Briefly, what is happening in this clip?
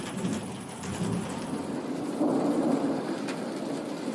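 Thunder rumbling over steady rain.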